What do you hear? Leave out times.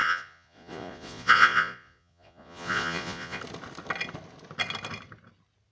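Plastic cereal bag crinkling and rustling while shredded-wheat biscuits are shaken out of the box and rattle into a plastic bowl.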